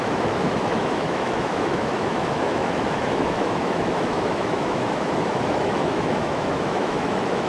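Small rocky trout stream flowing over stones in a riffle: a steady, even rush of water.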